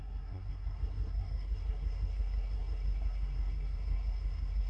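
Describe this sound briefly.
WDP4B diesel-electric locomotive's 16-cylinder two-stroke EMD engine running with a heavy, even throb.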